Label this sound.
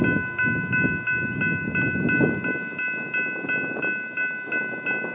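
crossing bell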